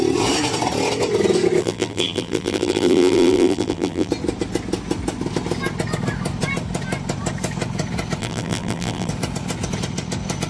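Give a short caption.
Freshly overhauled Kawasaki Leo Star 135's single-cylinder two-stroke engine running.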